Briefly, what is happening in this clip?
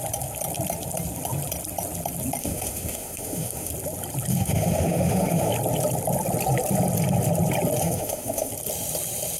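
Underwater.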